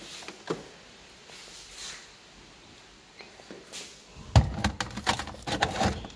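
Things being handled in a refrigerator: a single knock about a second in, then a cluster of sharp knocks and clatter near the end as a glass jar is set down on a fridge shelf and the plastic containers beside it are shifted.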